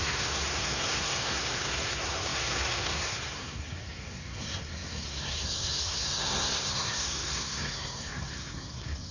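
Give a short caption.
Diced chicken breast frying in oil on an iron sadj.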